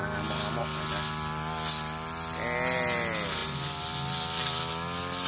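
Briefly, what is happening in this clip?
Backpack brush cutter's small petrol engine running throughout, its pitch rising and falling again and again as the blade is swung through grass and ferns, with frequent sharp ticks.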